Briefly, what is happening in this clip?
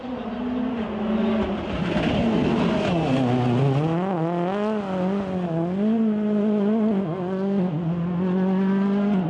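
A Ford Fiesta RS WRC rally car's turbocharged four-cylinder engine at full attack, revving up and falling back again and again through gear changes.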